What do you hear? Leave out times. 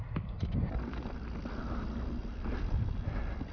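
Radon Jab enduro mountain bike ridden down a dirt forest singletrack.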